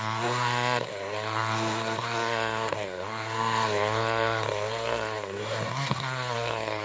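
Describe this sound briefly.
Backpack brush cutter powered by a 63cc Koshi two-stroke engine, converted from a go-ped motor, running continuously while cutting thick grass.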